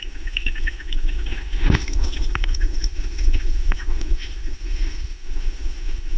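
Water pouring and trickling from a water-wheel garden fountain's spout onto the wheel, over a steady low rumble. One sharp knock comes about one and a half seconds in.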